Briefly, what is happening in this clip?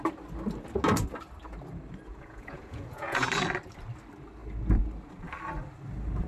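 An eel being handled aboard a small fishing boat: scattered knocks, taps and slaps against the deck and fish hold.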